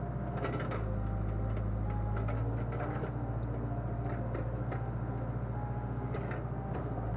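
Backhoe loader's diesel engine running steadily while the backhoe is worked, with scattered clicks and knocks.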